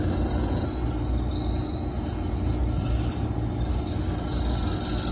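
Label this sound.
cat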